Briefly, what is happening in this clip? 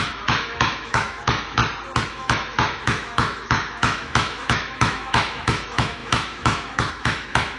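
A basketball dribbled low and continuously on a concrete floor.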